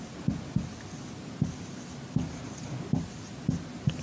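Dry-erase marker writing on a whiteboard: about eight short, irregular taps as the strokes land.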